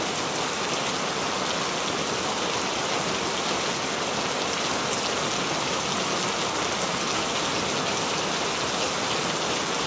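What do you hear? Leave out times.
Steady rain falling, an even hiss laced with many fine drop ticks.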